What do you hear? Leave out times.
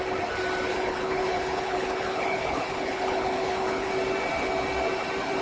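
Mikrosha 2000 induction heater running, heating a 22 mm stainless steel bar in its coil: a steady hum with a few held whining tones.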